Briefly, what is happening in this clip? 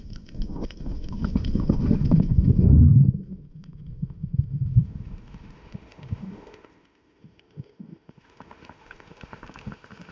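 Underwater sound on a coral reef.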